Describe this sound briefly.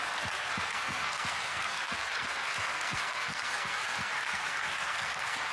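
Large audience applauding steadily.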